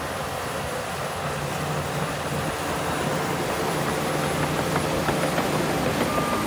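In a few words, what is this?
earthmoving machinery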